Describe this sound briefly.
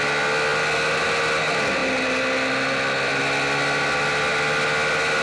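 Onboard sound of a MiniGP racing minibike's engine running hard at steady high revs.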